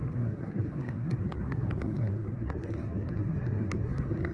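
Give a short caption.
Car driving on a rough country road, heard from inside the cabin: a steady low engine and tyre rumble, with scattered small clicks and rattles.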